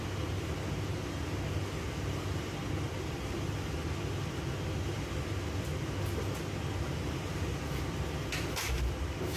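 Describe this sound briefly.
Steady low whir of a kitchen range hood fan running over the stove.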